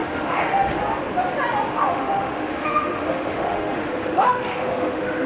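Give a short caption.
Dogs barking and yipping in short, scattered high calls, some sweeping upward, over background voices and a steady hum, in a large hall.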